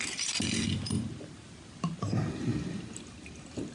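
A few light metallic clinks against glass as a beer bottle is uncapped with a metal bottle opener, then, in the second half, a faint pour of stout from the bottle into a glass.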